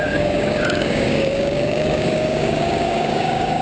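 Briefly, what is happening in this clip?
Go-kart heard from on board, running hard around the track: a steady high whine that drops in pitch through each corner and climbs again on the straights, over loud rushing noise, with short tyre squeals now and then.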